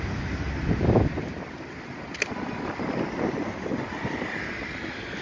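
Road traffic running past, loudest about half a second in, with wind buffeting the microphone and a sharp click about two seconds in.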